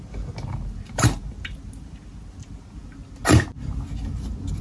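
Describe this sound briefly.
Fingers kneading and crumbling a powdery white block, a steady crunchy rustle.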